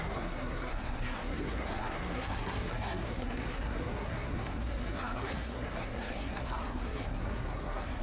中正區黎明里, Taipei City - To MRT station
Walking To MRT station, Traffic Sound, The crowd